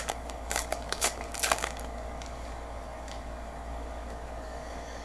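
Foil wrapper of a Star Wars Evolution trading-card pack being torn open and crinkled: crackling for about the first two seconds, then only a steady low hum.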